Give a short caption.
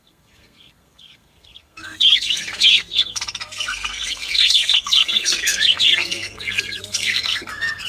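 Budgerigars chirping and chattering.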